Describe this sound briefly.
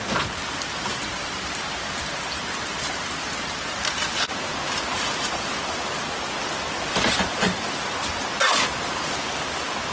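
Scattered short knocks and scrapes, about a dozen over the stretch.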